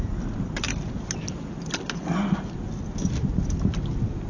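Handling noise from a landing net and fishing gear on a kayak: a few sharp clicks and light knocks over a steady low rumble, with one short muffled sound about halfway.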